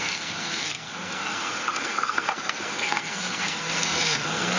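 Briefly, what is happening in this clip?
Electric juicer running as pieces of pumpkin, apple and celeriac are pressed through it: a motor hum that sags in pitch now and then under load, with crunching of the produce and a few knocks.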